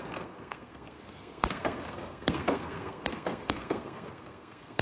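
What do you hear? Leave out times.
Aerial fireworks bursting.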